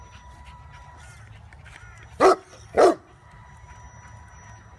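A dog barks twice, about half a second apart, a little over two seconds in.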